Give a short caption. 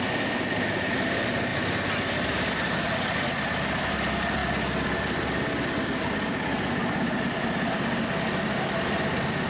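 Steady background rush of a large, busy exhibition hall, with a faint steady whine held at one pitch through much of it.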